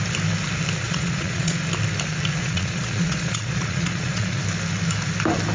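Onions and green capsicum frying in a nonstick pan as a flour-and-water slurry is poured in: a steady sizzle with scattered small crackles. One brief knock near the end.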